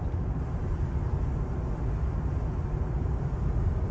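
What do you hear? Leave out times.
Steady road and wind noise inside the cabin of a Tesla electric car cruising on the motorway at about 135 km/h: a deep, even rumble of tyres on asphalt, with no engine note.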